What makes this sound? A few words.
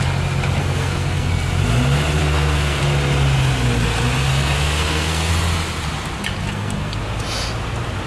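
car engine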